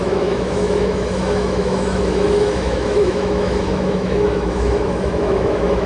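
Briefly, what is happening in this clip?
Metro train car running, heard from inside the car: a steady rumble with a constant whine riding over it.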